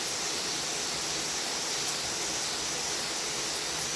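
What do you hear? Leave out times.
Steady rain falling, an even hiss, with a high steady drone of cicadas behind it.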